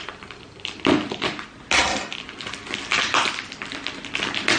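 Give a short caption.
Parcel packaging being handled and torn open by hand: irregular crinkling and crackling.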